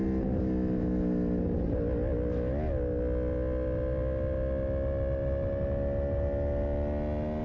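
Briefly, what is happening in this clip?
Motorcycle engine at high, steady revs.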